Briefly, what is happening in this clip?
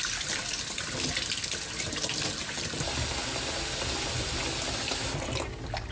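Kitchen tap running into a sink, with small knocks and splashes from washing squid under the water.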